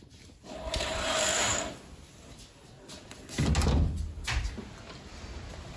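A curtain dragged along its rail with a scraping swish, then a little past halfway a sharp click and a low thump as a wooden balcony door is opened.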